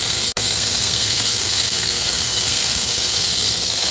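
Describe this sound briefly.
Steak searing in a smoking-hot cast iron skillet, the final sear of a reverse-seared steak.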